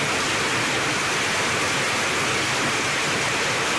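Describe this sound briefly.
Heavy monsoon downpour falling on corrugated tin roofs and wet ground.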